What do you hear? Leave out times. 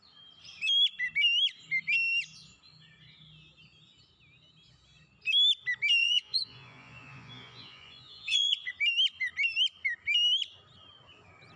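Oriental magpie-robin giving loud, shrill whistled calls.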